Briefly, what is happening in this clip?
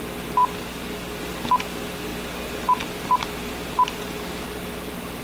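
Mobile phone keypad beeps as a phone number is dialled: ten short, faint beeps of one pitch, one per key press, at uneven intervals.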